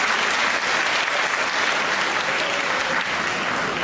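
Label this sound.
applause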